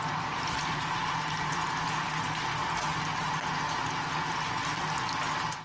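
Bacon sizzling and crackling in a small frying pan over a Jetboil camp stove, with one sharp click of metal tongs about three seconds in. The sound cuts off abruptly shortly before the end.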